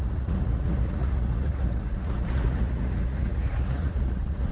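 Steady wind buffeting the microphone over the rumble of a moving road vehicle.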